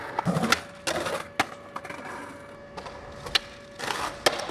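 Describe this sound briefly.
Skateboard wheels rolling on concrete, with several sharp clacks of the board hitting the ground.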